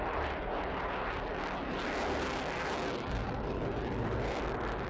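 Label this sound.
jet engine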